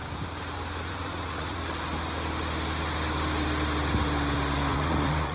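Motorboat underway at speed: a steady engine hum under rushing water and wind noise, slowly building, with a single knock about four seconds in. Near the end the engine throttles back and the noise drops off suddenly.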